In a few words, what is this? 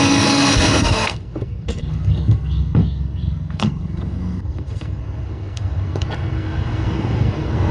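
power drill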